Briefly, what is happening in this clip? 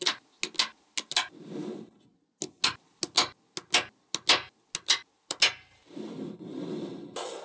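Small magnetic balls clicking as pieces snap onto a slab of balls.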